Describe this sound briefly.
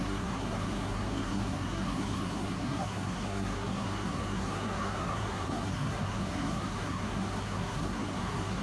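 Steady mechanical hum of aquarium pumps and filtration, with a faint steady whine above the hum.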